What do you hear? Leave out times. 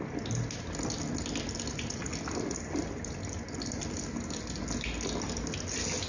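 Water running from a handheld shower sprayer onto a person's face and hair over a shampoo basin: a steady spray with splashing, drips and small ticks.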